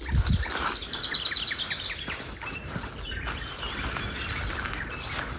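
A small songbird sings a fast trill of short repeated notes that falls in pitch, about half a second in, with fainter bird calls after it. A couple of soft low thumps come just at the start.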